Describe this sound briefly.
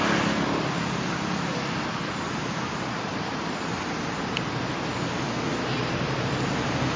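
Road traffic noise rising and falling as vehicles pass.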